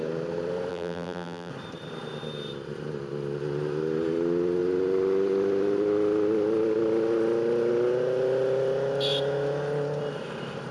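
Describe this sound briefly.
Motorcycle engine heard from the rider's seat in traffic. Its pitch climbs in long pulls as it accelerates and drops back when the throttle closes.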